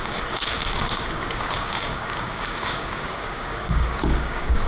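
Rigid plastic trading-card holders being handled: faint plastic rustling and small clicks, then a few dull knocks about four seconds in as the cases are set down on the table.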